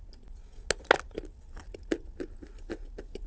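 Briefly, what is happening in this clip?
Close-up mouth sounds of someone eating Turkestan edible clay: wet, sticky chewing of clay paste with many small clicks, and sharp crunches of bites into a dry clay chunk.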